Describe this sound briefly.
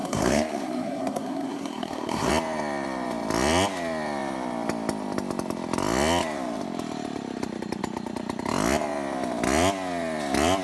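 Stihl two-stroke chainsaw revved again and again.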